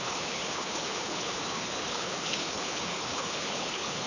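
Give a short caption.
Heavy rain falling steadily: an even hiss of rainfall with small drop impacts scattered through it.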